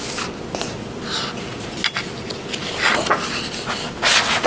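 Pages of a paperback picture book being turned and handled by hand: soft paper rustles with a sharp tap about one and a half seconds in, the loudest rustle coming near the end.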